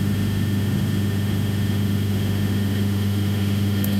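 Steady low electrical hum with a few evenly spaced overtones and faint hiss, unchanging throughout: background room tone of the recording.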